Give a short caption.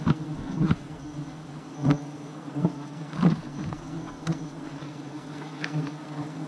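A dense cloud of honeybees buzzing around an exposed comb: a steady low hum, with scattered sharp ticks.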